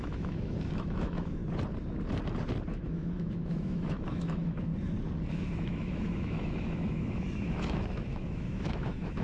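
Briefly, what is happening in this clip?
Mountain bike ridden at race pace on a dirt trail: steady wind rush on the microphone with constant rattling and clatter over rough ground, and a thin high whir that comes and goes.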